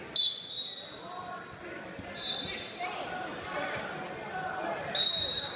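Referee's whistle blowing three short, shrill blasts: about half a second in, about two and a half seconds in, and near the end, over voices in a large hall.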